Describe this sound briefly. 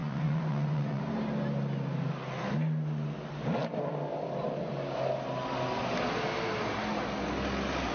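Sports car engines running and revving.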